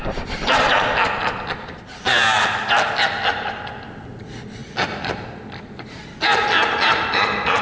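A man laughing in several separate bursts, with pauses between them. A low rumble starts just before the end.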